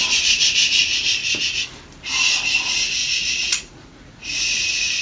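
A dog breathing hard and raspily in long strokes, roughly one every two seconds, while it is restrained in a towel for a nail trim. A single sharp click of the nail clipper comes about two-thirds of the way in.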